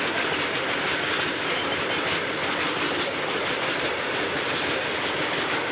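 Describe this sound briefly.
Long freight train of open-top steel wagons rolling past close by: a steady, continuous noise of steel wheels running on the rails that holds even throughout.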